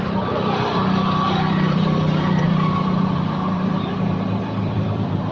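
Steady low engine hum, growing a little louder in the middle and then easing off.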